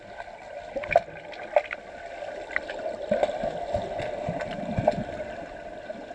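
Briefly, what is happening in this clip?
Muffled underwater pool sound of an underwater hockey game: a steady watery rush, with many sharp clicks and knocks from sticks and puck striking the tiled pool floor.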